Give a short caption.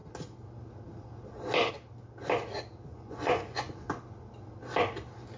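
Chef's knife slicing raw chayote squash into thin strips, the blade knocking on a plastic cutting board in irregular strokes.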